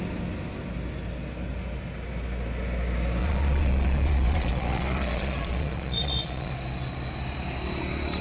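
Street traffic: a low vehicle engine rumble that swells about halfway through and then eases off, as a vehicle passes. The sound cuts out for an instant just after the start, and a thin steady high tone comes in about two-thirds of the way through.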